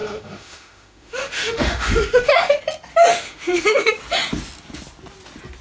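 A child laughing and giggling in several short, high-pitched bursts, with a low thud about two seconds in.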